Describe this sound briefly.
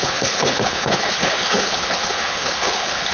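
Ice axe picks and crampon points striking and chipping into a frozen ice wall.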